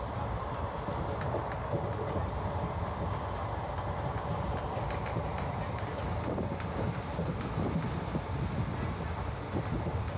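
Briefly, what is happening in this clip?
Track sound of an Indian Railways ICF passenger coach: a steady, loud rumble of the wheels on the rails with clatter over the rail joints.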